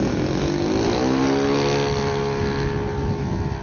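Saito 1.25 four-stroke glow engine of an RC Midwest Citabria, opened up for takeoff: its pitch rises over the first second or so, then holds steady at full power as the plane lifts off and climbs.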